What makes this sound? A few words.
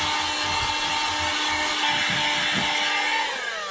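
electric motor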